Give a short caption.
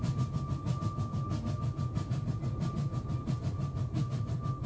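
Wood-fired Fowler 0-4-2 tank steam locomotive heard from the footplate while running, a steady low rumble with a dense clatter.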